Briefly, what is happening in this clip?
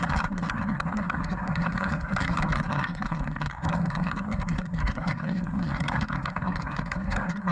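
Mountain bike riding fast over a dirt forest trail, heard from a bike-mounted camera: a steady rumble and rattle with constant small knocks and clatter as the wheels hit bumps and roots.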